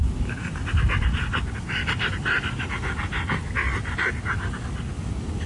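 Siberian husky panting in quick, repeated breaths.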